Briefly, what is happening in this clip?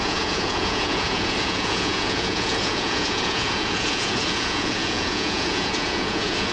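Freight train of tank cars and covered hoppers rolling past, steel wheels running on the rails with a steady, loud rolling noise.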